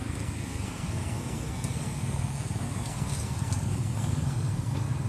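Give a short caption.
Steady low rumble of a motor vehicle engine running nearby, with a few faint light clicks.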